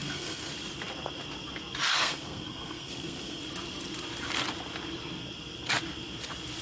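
Wood chips shovelled from a pile and tossed into a yard cart: a loud scraping rush about two seconds in, a lighter scoop a couple of seconds later, and a short knock near the end.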